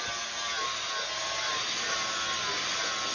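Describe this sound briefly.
Handheld electric angle grinder with an abrasive disc grinding the inside of a sheet-iron karahi pan: a continuous, hissing metal-on-abrasive sound over the grinder's motor, with small changes in level as the disc is moved across the pan.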